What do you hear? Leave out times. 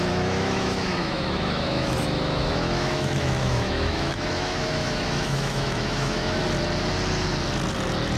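2011 Stihl FS55R string trimmer's 27.2 cc two-stroke engine running at high revs, its pitch dipping and rising several times as the throttle and cutting load change.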